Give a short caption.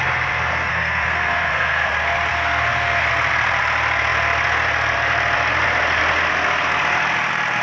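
Massey Ferguson 260 turbo diesel tractor engine running steadily as the tractor pulls a tine cultivator and leveling plank through tilled soil. The engine note holds even throughout.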